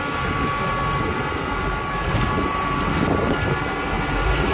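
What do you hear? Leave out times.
Heavy earthmoving machinery running.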